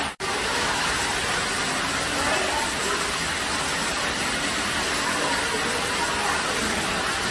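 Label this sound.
ambient noise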